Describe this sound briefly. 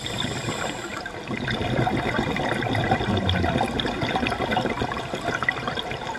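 Scuba diver breathing through a regulator underwater.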